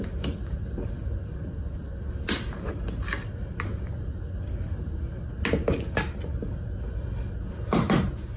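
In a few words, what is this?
ladle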